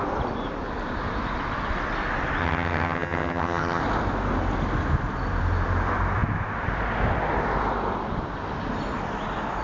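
Road traffic noise rising and falling as vehicles pass, with a deeper rumble through the middle and a few faint bird chirps.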